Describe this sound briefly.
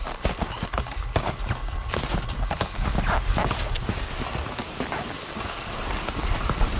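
Crunching and swishing of touring skis climbing through snow, with irregular clicks from ski poles planting into the snow, over a low rumble.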